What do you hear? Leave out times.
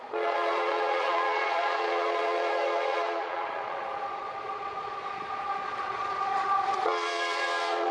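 Freight cars (tank cars and covered hoppers) rolling past.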